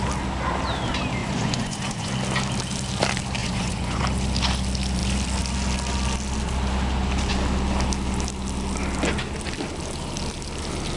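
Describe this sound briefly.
Water pouring steadily from a plastic watering can onto the soil and grass at the centre of a planting hole.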